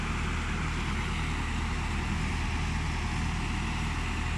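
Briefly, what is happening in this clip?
Self-loading concrete mixer truck's diesel engine running steadily while the drum discharges concrete down the chute, a constant drone starting just after the opening.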